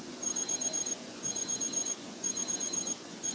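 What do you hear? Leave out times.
Alarm of a Seiko quartz World Timer Alarm Chronograph watch beeping.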